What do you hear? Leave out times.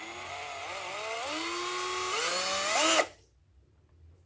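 Volvo-branded 18 V cordless drill's motor run in a series of short trigger pulls, each whine climbing as it spins up and falling as it stops.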